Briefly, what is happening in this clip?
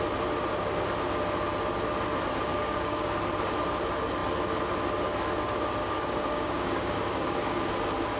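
Motors and pumps of a waste engine oil purification plant running with a steady, unchanging mechanical hum.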